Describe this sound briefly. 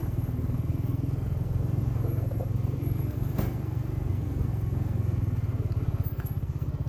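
Motorcycle engine running steadily at low revs, heard from the rider's seat.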